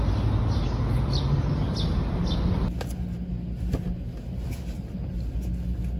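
Outdoor street ambience: a low traffic rumble with a few short bird chirps. About two and a half seconds in it cuts to the steady low rumble inside a car, with a few faint clicks.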